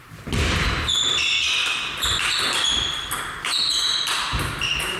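Table tennis rally: a celluloid-type plastic ball clicking back and forth off rubber bats and the table top, a sharp ping about twice a second, starting about half a second in, each hit ringing briefly in the hall's echo.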